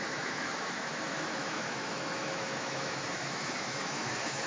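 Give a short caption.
Techserv Blue Marlin CNC plasma cutter cutting metal plate: the plasma arc's loud, steady hiss, with a faint steady whine running through it.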